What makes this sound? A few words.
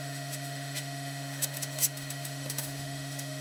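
machine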